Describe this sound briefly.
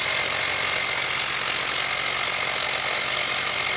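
Handheld angle grinder running and grinding, a steady high-pitched noise.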